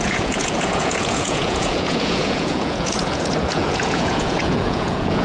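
Sea surf washing against the rocky shore, with wind buffeting the microphone: a steady rushing noise, with a few light clicks and taps over it.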